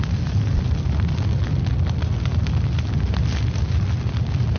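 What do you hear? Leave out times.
Large fire burning after a blast: a steady low rumble with many scattered crackles.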